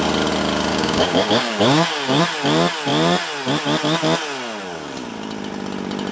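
Husqvarna 350 two-stroke chainsaw engine running just after starting, revved up and down in a string of quick throttle blips, then dropping back to a steady idle about four and a half seconds in.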